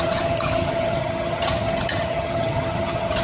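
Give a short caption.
Cardboard of a cockroach trap box and its folded trap being handled: scattered soft rustles, scrapes and taps.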